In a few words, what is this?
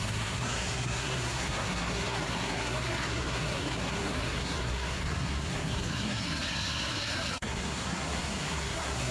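outdoor ambience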